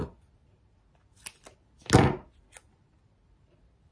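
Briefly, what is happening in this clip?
Small paper card pieces and foam tape being handled at a craft table: a scattering of short, crisp rustles and snips with quiet gaps between.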